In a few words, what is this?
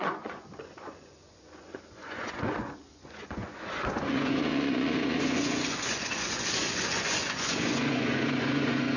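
packing food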